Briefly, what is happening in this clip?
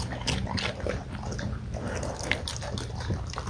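Labrador retrievers chewing popcorn: faint, irregular crunches and clicks of dogs eating.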